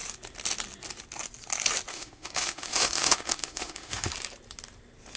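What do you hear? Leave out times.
Plastic trading-card pack wrappers being opened and crumpled by hand, a crinkling crackle that comes in irregular bursts with short pauses between.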